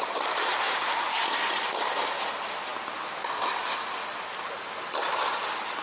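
Tennis balls struck by rackets and bouncing on the court: about six sharp pops at uneven spacing, each ringing on briefly in the echo of an inflatable tennis dome.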